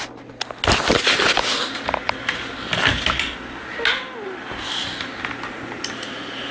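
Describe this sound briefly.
Handling noise from the recording device being picked up and moved about.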